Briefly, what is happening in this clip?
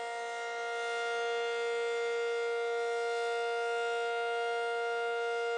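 An ACA Super Banshee (Banshee 120) electromechanical warning siren sounding its steady alert tone, pretty loud.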